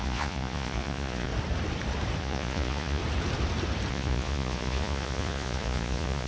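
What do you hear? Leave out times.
Wind rumbling on the microphone over a steady wash of ocean surf.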